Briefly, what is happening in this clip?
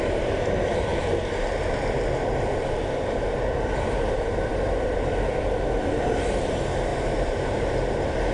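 Car driving along: steady rumble of tyres on the road with engine noise.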